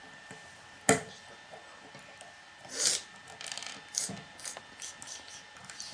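K'nex plastic pieces clicking and rattling as they are handled and snapped together on a wooden tabletop: a sharp snap about half a second in, a short rattle about two and a half seconds in, then a run of smaller clicks.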